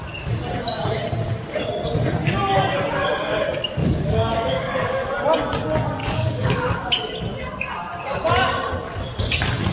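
A futsal ball is kicked and bounces on a wooden indoor court, with scattered sharp knocks, the strongest about four seconds in. Players call out to each other, and everything echoes in a large sports hall.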